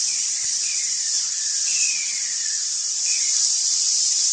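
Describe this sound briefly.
Air compressor letting out its air.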